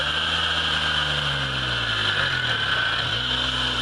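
Suzuki Samurai's engine labouring as the 4x4 crawls up a steep dirt bank, its revs rising and falling. The revs dip briefly about three seconds in, then pick up again.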